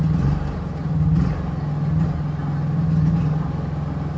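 Honda EU3000is inverter generator's single-cylinder engine, freshly started, running steadily at low speed with Eco Throttle on, still on gasoline. The engine speed rises briefly about one and a half seconds in, together with a click.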